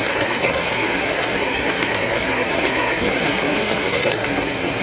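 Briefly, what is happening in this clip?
Steady wind rush over a motorcycle-mounted camera at road speed, with the motorcycle's engine and tyre noise underneath.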